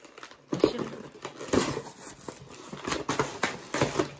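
Paper wrapping rustling and crinkling as it is torn off boxes by hand, in a series of short irregular bursts starting about a second in.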